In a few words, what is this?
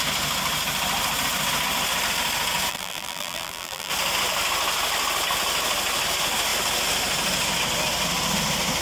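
tractor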